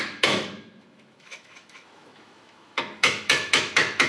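Hammer blows on metal, driving the rear strut rod bolt of a C3 Corvette out of its mount. Two ringing blows at the start and a pause with a few light taps, then a fast run of about four blows a second from about three seconds in.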